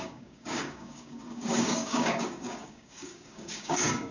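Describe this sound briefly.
Sheet-metal stovepipe sections being twisted and pulled apart from a heater stove: repeated scraping and rattling of metal against metal.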